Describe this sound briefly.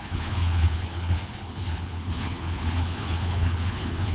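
Double-stack container train rolling past at close range: a loud, steady low rumble of steel wheels on rail with frequent irregular clanks from the articulated well cars.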